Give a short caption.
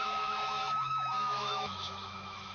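Fire truck sirens from several responding trucks, a steady wail overlapped by a fast repeated yelp, over low engine and road rumble.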